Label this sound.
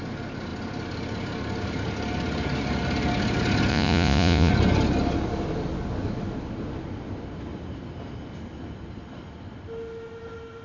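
diesel locomotive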